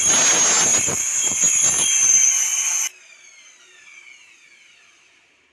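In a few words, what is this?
power saw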